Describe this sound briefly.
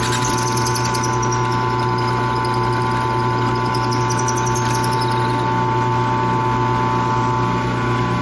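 Benchtop drill press running with a steady motor hum as a quarter-inch bit drills through the aluminium spar doubler and spar.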